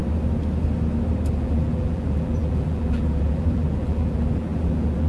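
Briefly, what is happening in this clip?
Airbus airliner in flight: a steady, unchanging low engine drone with a constant hum over it.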